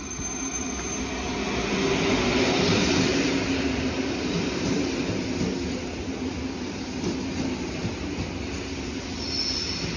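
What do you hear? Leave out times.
Electric commuter train of SKM Trójmiasto running in along the platform.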